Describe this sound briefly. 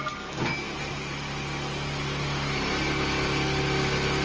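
Small gasoline engine of a 30-ton hydraulic log splitter running steadily while the pump drives the wedge through a log.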